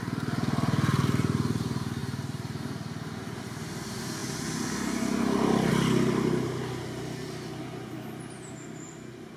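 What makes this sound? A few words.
monkey, traffic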